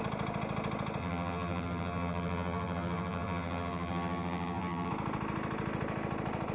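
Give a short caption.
Tractor engine running steadily under load, driving a rear-mounted rotary tiller through soil, with a rapid pounding beat.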